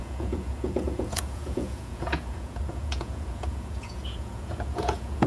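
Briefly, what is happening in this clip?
Scattered light clicks and taps at irregular intervals, a few sharper ones standing out, over a low steady hum.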